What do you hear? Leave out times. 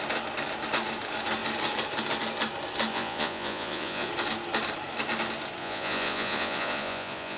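Variable-speed Bridgeport milling machine head running, its whine slowly falling in pitch as the spindle speed is cranked down, over a steady hum.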